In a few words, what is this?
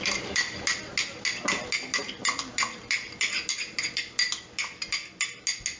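spoon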